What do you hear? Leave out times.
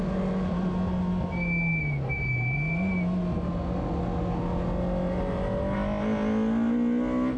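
Car engine at full throttle round a race circuit, heard from inside the cabin: the note climbs through each gear and drops at the shifts.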